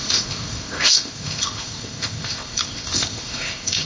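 Close-miked chewing of a seedless grape: a handful of short, wet mouth clicks and smacks at irregular intervals, the loudest about a second in, over a faint steady low hum.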